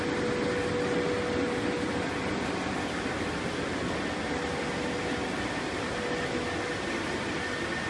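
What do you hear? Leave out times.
Machinery of an organic fertilizer granulation line, rotary drums among it, running steadily: a dense mechanical drone with a faint whine that comes and goes.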